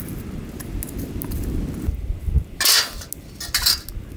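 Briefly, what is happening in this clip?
Driftwood campfire crackling with scattered pops over a low rumble.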